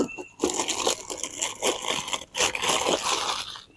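Clear plastic wrap crinkling and crackling in irregular bursts as hands handle it and pull it from a new aluminium camp kettle.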